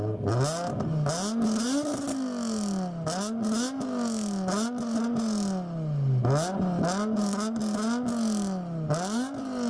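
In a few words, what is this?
car exhaust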